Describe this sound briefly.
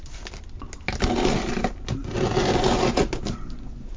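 Packing tape being pulled and torn off a cardboard shipping box, with plastic crinkling and a few sharp clicks and knocks against the cardboard.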